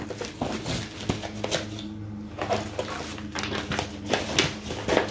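Cardboard accessory boxes and cases being shifted and set down on a table, a run of light knocks, scrapes and rustles, over a steady low hum.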